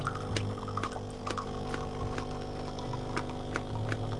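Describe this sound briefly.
Pump of a De'Longhi Essenza Mini Nespresso machine humming steadily as it extracts a coffee, with sharp clicks scattered through it.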